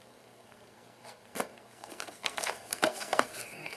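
Seals on the ends of a small speaker box being cut and torn open: a click about one and a half seconds in, then crinkling and tearing packaging with sharp clicks.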